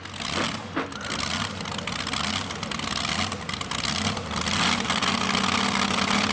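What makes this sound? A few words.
truck engine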